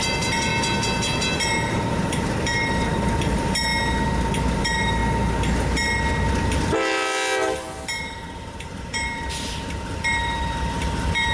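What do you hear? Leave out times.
Norfolk Southern GE D9-40CW diesel locomotives approaching and passing a grade crossing.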